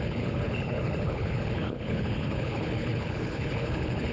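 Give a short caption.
Steady low rumble and hiss of an indoor go-kart track, heard from a kart waiting in the pit lane.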